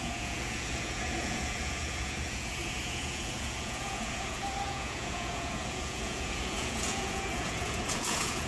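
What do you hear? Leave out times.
Metal shopping cart rolling over a smooth concrete warehouse floor: a steady low rumble and rattle from its wheels and basket.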